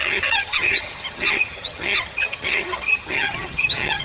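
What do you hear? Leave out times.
A mixed flock of waterbirds, common coots with teal and pintail ducks, calling continuously: dense, overlapping short calls and honking notes, over a steady run of lower repeated notes.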